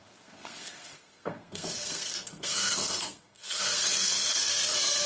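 Cordless drill drilling out the fastener of a small metal identification plate on a steel scooter frame. It runs in short bursts from about one and a half seconds in, stops briefly, then runs steadily from about four seconds in with a motor whine that rises and then holds.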